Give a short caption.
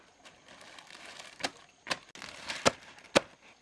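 Wood being struck.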